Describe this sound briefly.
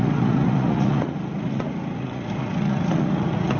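A small petrol engine running steadily, its pitch shifting a little, with scattered light clicks and knocks.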